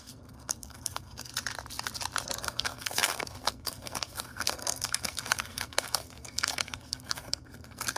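Foil wrapper of a Pokémon booster pack being torn open: a sharp rip right at the start, then dense crinkling and crackling as the wrapper is pulled apart and the cards are slid out.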